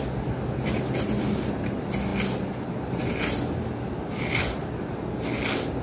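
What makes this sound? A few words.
hairbrush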